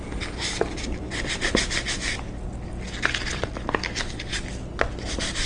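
Sandpaper crinkling and rustling as it is handled and rewrapped around a sanding block, with a few light taps. About five seconds in, 320-grit sandpaper starts rubbing on the wooden revolver grip with a steady scratchy hiss.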